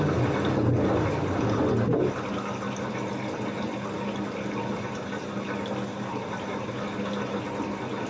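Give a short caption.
LG F10A8HDS5 front-loading washing machine washing a load of denim: steady water sloshing in the turning drum over a faint motor hum.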